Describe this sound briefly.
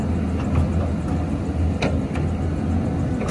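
Caterpillar 320C hydraulic excavator's diesel engine running steadily under digging load.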